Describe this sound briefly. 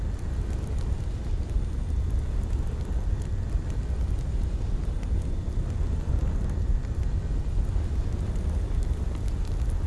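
Steady low rumbling noise with scattered faint clicks.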